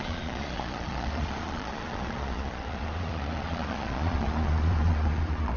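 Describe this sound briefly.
Road traffic: cars passing on a street.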